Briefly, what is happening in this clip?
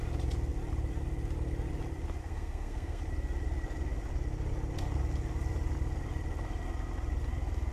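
Small motorcycle engine running steadily on the move, with heavy low wind rumble on the microphone and a few scattered knocks.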